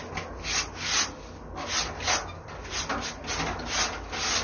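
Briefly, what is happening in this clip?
Plastic wallpaper smoother swept stroke after stroke over freshly hung non-woven wallpaper, a run of short scraping rubs as the paper is pressed flat to the wall.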